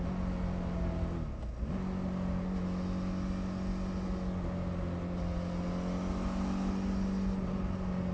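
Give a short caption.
Stock 2007 Suzuki DL650 V-Strom's 645 cc V-twin under way, its engine note climbing and falling with the throttle, broken by several quick dips where the pitch drops and climbs again. It is heard close up from under the pillion seat.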